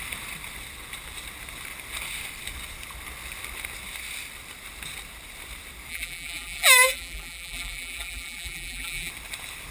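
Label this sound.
air horn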